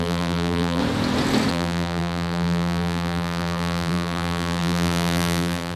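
Street traffic: the engines of passing vehicles hum and shift in pitch close by, with road noise beneath, and grow quieter shortly before the end.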